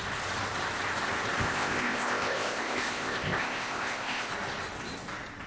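Audience applause in a theatre, captured on an old reel-to-reel live recording; it swells up, holds, and fades near the end.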